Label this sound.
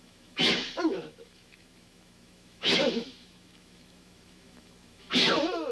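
beating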